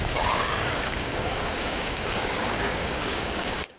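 Wind rushing over the microphone, a steady noise that cuts off abruptly with a click near the end.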